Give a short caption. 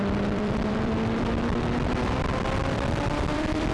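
Suzuki GSX-R600 K7's inline-four engine running hard on track, its revs climbing and falling through the corners.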